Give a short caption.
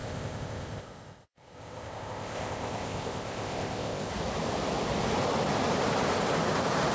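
Rolling surf.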